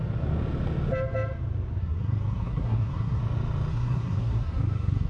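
Motorcycle engine running at low riding speed with a steady low rumble; about a second in, a horn gives one short toot.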